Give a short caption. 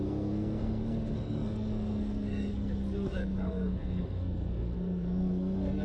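Turbocharged 2JZ-GTE straight-six of a 1996 Lexus SC300, heard from inside the cabin, pulling hard through the gears.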